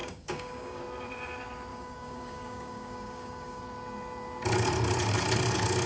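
CNY portable computerized embroidery machine, just switched on, running with a steady electric hum. About two-thirds in, a much louder rough buzz starts from the embroidery unit's drive. The unit's Y-axis hoop drive is jammed.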